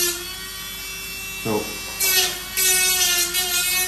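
Small handheld electric rotary engraver running with a steady whine while its bit engraves a signature into a plastic guitar plectrum. Short scratchy grinding bursts come as the tip cuts into the plastic, once at the start and twice more in the second half.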